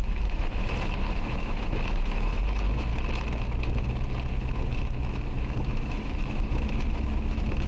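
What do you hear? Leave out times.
Heavy rain falling on a moving taxi and its tyres hissing through water on the road, heard from inside the car over a low engine hum that shifts a few times with speed.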